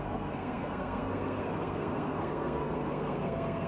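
Alsthom diesel-electric locomotive 4401 running loudly as it passes close by along the platform, its diesel engine rumbling steadily at the head of a passenger train.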